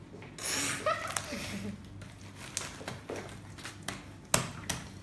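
A handful of sharp slaps and pops as a lump of slime is handled and slapped against a wooden tabletop, spaced unevenly, the loudest about two-thirds of the way in.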